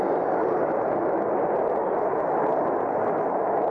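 Steady loud jet roar of an F-4 Phantom's twin J79 turbojets as it flies past overhead.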